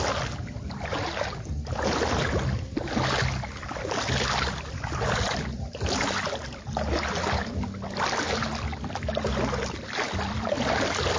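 Someone wading through shallow water, each step a splash and slosh, about one a second.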